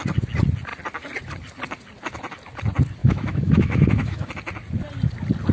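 Waterfowl calling: short, low calls come again and again, loudest about halfway through and again near the end, with groups of quick soft clicks between them.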